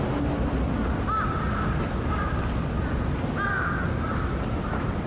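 Birds calling outdoors: a handful of short calls over a steady background hiss, the loudest about three seconds in.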